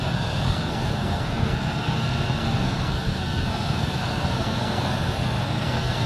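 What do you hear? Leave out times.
Claas Lexion combine harvesters running steadily while cutting wheat, a constant engine drone with machine noise.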